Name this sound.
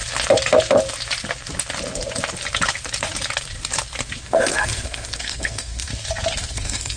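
frying food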